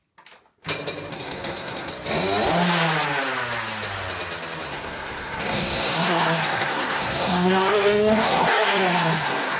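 KTM 50 two-stroke minibike engine starting about a second in, then revved up and down several times, its pitch rising and falling.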